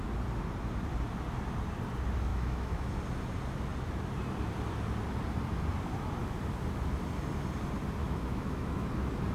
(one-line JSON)
{"title": "Botanique, Rue Royale, Saint-Josse-ten-Noode, Belgium - Trains passing beside the Botanique", "date": "2013-06-19 17:58:00", "description": "The sound of the trains passing closely by, standing under the leaves in the Botanique.", "latitude": "50.86", "longitude": "4.36", "altitude": "25", "timezone": "Europe/Brussels"}